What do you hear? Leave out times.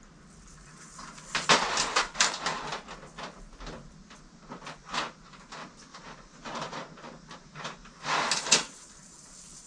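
Brush and leaves rustling and crackling, with scattered knocks and scrapes of hands-on work in the undergrowth.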